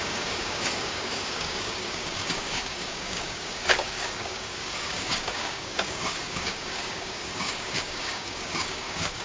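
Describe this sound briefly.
Schrade Frontier SCHF42D knife shaving curls off a dry softwood spatula blank: a run of short, irregular scraping cuts with a few sharper snaps, over a steady background hiss.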